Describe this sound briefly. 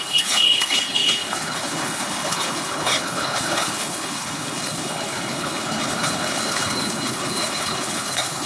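Metal spatula scraping and clacking against a large flat griddle as an egg, onion and chilli mixture is chopped and stirred, over a steady sizzle of frying. Sharp spatula taps come throughout.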